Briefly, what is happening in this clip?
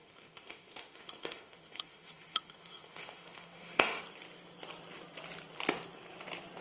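Plastic courier mailer bag being cut and torn open by hand, with scattered crinkling, rustling and sharp clicks.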